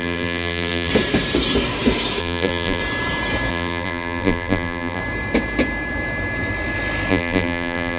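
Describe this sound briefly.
Level crossing alarm sounding steadily, the alarm the uploader calls faulty.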